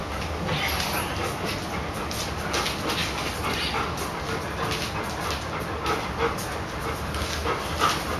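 German Shepherd puppy and adult German Shepherd playing on a tiled floor: panting, with many quick clicks of claws and paws on the tiles and a few short high-pitched sounds.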